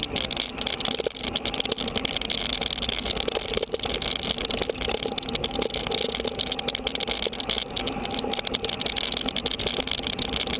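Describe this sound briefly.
Steady rush of wind and rattling of a mountain bike riding over a rough dirt trail, as picked up by an onboard action camera. It eases briefly late on.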